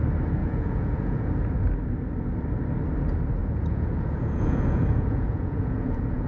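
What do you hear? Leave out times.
Mercedes-Benz W124 driving at town speed: a steady rumble of engine and road noise.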